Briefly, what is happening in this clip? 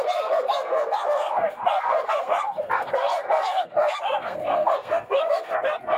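Several dogs, huskies among them, howling and barking together, loud and without a break.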